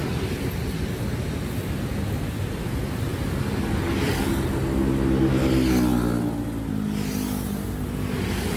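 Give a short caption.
Road traffic: steady engine and tyre rumble.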